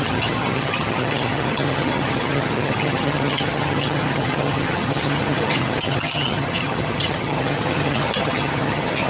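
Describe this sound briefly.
Cats chewing a cassava snack from a plastic tub, with scattered short sharp clicks over steady low background noise.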